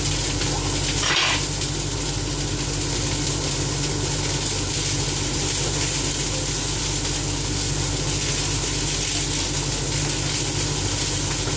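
Burger patties sizzling steadily in a frying pan, with a low steady hum underneath. A single short clack sounds just under one and a half seconds in.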